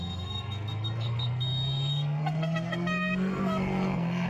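Rally car engine accelerating hard, its pitch climbing steadily for about four seconds and then levelling off. A short, higher pitched tone sounds briefly just past the middle.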